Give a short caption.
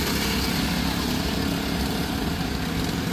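Parade vehicles driving past close by: a steady low engine hum.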